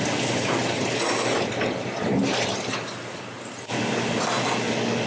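Steady low machine hum of a bakery work room, with a few brief faint handling noises from hands working at the counter.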